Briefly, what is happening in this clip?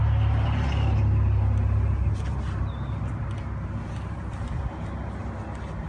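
A motor vehicle passing.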